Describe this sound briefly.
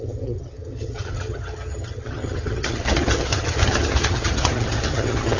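A flock of Pakistani high-flyer pigeons cooing continuously.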